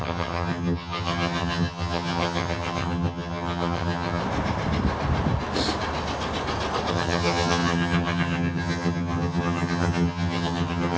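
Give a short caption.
LNER Peppercorn A1 Pacific steam locomotive 60163 Tornado running in with its train, steam exhaust and wheel noise.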